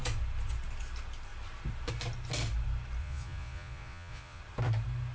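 Small plastic containers being handled inside a plastic storage tub: a few sharp plastic knocks and clicks, the loudest about two and a half seconds in and another near the end, over a steady low hum.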